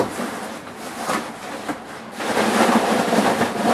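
Rustling and rummaging in a cardboard shipping box of packing material, with a few light knocks, as a hand searches for any bottle left in the box. The rustling gets louder and steadier about halfway through.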